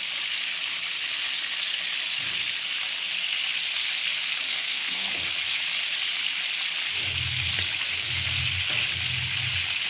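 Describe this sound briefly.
Whole quail deep-frying in a pan of hot oil, a steady sizzle.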